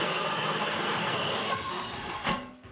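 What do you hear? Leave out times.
Cordless drill enlarging pilot holes in a sheet-metal plate.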